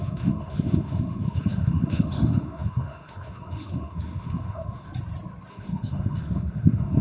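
Ruled notebook paper being folded and creased by hand into a paper rocket: scattered soft crinkles and rustles over low, uneven handling rumble, with a faint steady hum.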